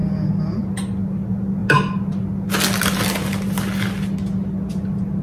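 Plastic bag of shredded cheese rustling as the cheese is sprinkled by hand over spaghetti in glass baking dishes, with one sharp click about one and a half seconds in. A steady low hum runs underneath.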